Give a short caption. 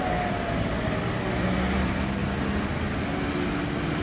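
Steady city traffic noise from passing cars.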